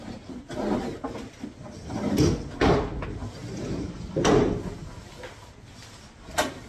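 Decor items such as a basket and plate being moved around on top of kitchen cabinets: a handful of knocks and clatters, the loudest about two and a half seconds in and again about four seconds in.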